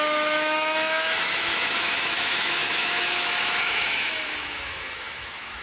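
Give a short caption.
Handheld electric wood router running at high speed with a steady whine while trimming the edge of a wooden panel.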